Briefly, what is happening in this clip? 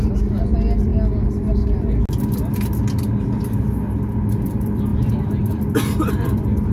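Steady cabin hum of a Boeing 737 MAX 8 taxiing, heard from inside the passenger cabin.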